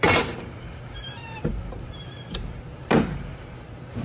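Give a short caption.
Metal parts of a TH350 transmission clicking and knocking as a snap ring is worked out with a pick and the intermediate sprag's outer race is lifted off and set down on the bench. A handful of separate clicks.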